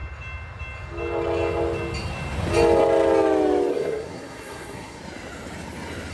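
Diesel locomotive air horn sounding three blasts over the low rumble of a moving train. The last and loudest blast drops in pitch as the train passes.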